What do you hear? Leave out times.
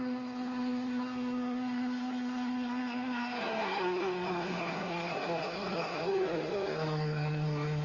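Semi truck's diesel engine pulling hard under heavy load in a truck pull, getting louder as it comes closer.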